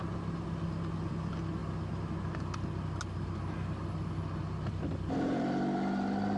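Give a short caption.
A car engine idling steadily, heard from inside the cabin.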